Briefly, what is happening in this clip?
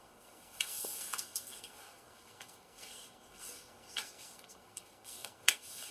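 Vinyl screw-cover trim pressed by hand and snapped into the screw channel of a storm door frame: scattered small clicks with soft rubbing between them.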